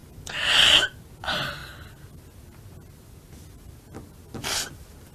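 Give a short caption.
A woman crying quietly: several short, breathy sobbing gasps and sniffs.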